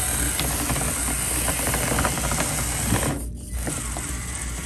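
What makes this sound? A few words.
RC crawler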